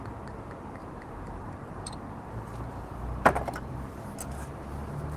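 Low steady background hum with a few faint clicks, and one sharp clink about three seconds in as a small glass soju shot glass is set down on the table.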